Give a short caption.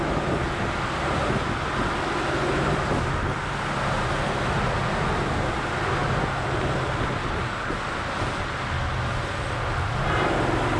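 Chevrolet Nova's engine pulling away from a stop.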